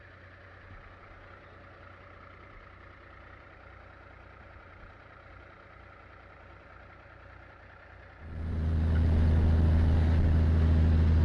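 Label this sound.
truck engine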